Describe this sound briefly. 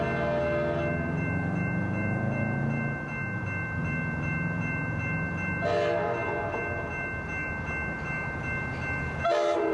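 Amtrak Surfliner passenger train approaching a grade crossing, its leading cab car's horn blowing the crossing signal: long, long, short, long, the last blast the loudest. A steady ringing of the crossing bells runs underneath.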